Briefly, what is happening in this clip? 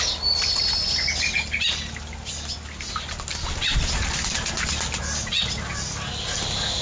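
Black-winged stilts bathing in a shallow pond, splashing and flapping their wings in the water, with short high bird chirps scattered through.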